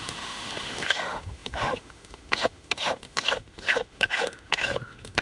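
Water poured into a hot iron wok, hissing for about two seconds. Then a ladle scrapes against the wok in quick short strokes, about two or three a second, as the banana flower curry is stirred.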